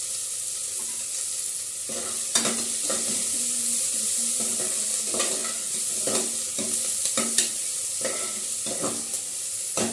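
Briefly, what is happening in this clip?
Onions frying in hot ghee and oil in a pan, a steady sizzle, while they are stirred with strokes that scrape and knock against the pan.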